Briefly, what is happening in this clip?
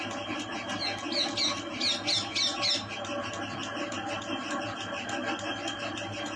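Milking machine running on a cow: a steady, fast, even ticking from the pulsator over a constant hum.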